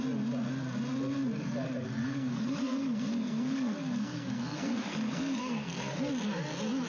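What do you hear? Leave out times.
Engines of several RC racing boats running on the water.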